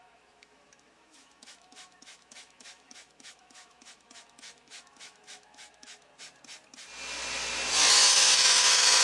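A trigger spray bottle squirted over and over, about four quick sprays a second. From about seven seconds in, a Baldor bench buffer's electric motor spins up and runs loud, with a steady hum under a hiss.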